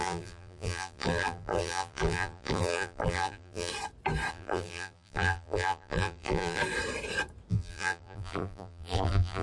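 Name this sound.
knife chopping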